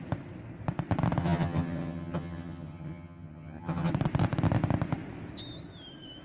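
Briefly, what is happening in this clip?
Fireworks display.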